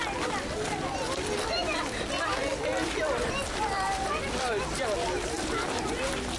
Khoroo, Ulaanbaatar, Mongolei - pedestrian road
there are beyond the loud streets roads that are only used by pedestrians, mostly through resident areas
Border Ulan Bator - Töv, Монгол улс